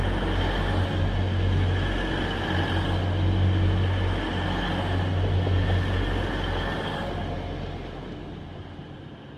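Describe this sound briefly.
Class 180 diesel multiple unit approaching and passing close by.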